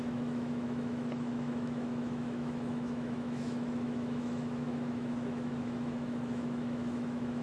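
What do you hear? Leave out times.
A steady low hum throughout, with a few sharp echoing knocks of drill rifles and boots striking a hard hall floor.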